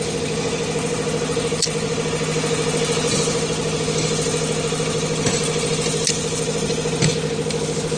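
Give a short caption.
A steady engine hum with a few even low tones, over small clicks and scrapes of hands stripping the sheath of an ADSS fibre optic cable.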